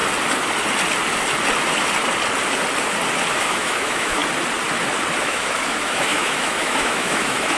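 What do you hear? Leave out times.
A flooded river of muddy brown water rushing past steadily, a continuous full-bodied roar of fast-flowing water swollen by the flood.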